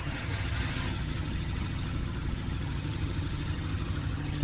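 Harley-Davidson Fat Bob's Milwaukee-Eight 114 V-twin idling steadily with an even, loping pulse, just after being started following a tune-up with new spark plugs.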